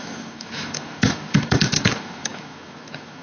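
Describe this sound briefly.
Typing on a computer keyboard: quick runs of keystrokes in a few short bursts.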